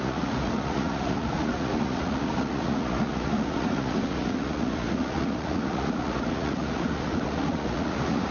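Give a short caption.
Steady drone of an inland vessel's diesel engine running under way, with a constant hum, over the rush of propeller wash churning the water.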